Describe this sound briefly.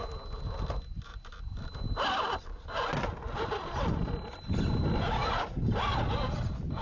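Electric RC rock crawler clambering up concrete rubble: its tyres scrape and grind on the rock in irregular bursts, with sharp knocks and clicks as it climbs, over a low rumble.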